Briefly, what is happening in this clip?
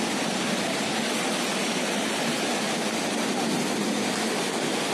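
Surf from a rough, monsoon-whipped sea washing onto the shore, a steady rushing noise that holds level throughout.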